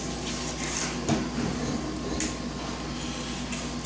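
Knife slicing raw backstrap and knocking on a plastic cutting board: a few sharp taps, the loudest a little over a second in, over a faint steady hum.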